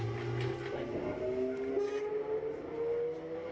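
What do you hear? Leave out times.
Kintetsu 1021 series train's Hitachi GTO VVVF inverter and traction motors whining, the pitch rising slowly and steadily as the train gathers speed, with a low hum beneath and a few light clicks early on.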